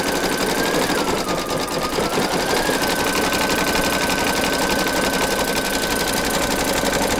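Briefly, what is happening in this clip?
Embroidery machine stitching free-standing lace.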